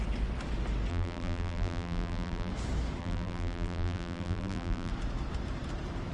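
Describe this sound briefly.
Road traffic on a city street: a steady rumble of passing vehicles.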